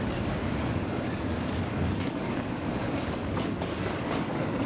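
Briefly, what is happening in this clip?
Double-stack intermodal freight train's well cars rolling past.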